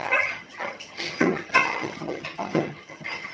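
German Shepherd puppies yipping and whining in play, a string of about five short, high calls.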